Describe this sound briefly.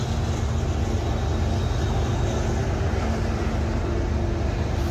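BNSF mixed freight train rolling through a grade crossing, its cars rumbling and clacking past on the rails.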